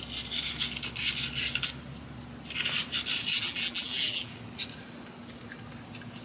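Homemade tortilla chips rustling and crackling against the paper lining of a plate as they are handled and picked up by hand, in two bursts of a second or two each, followed by a few single clicks.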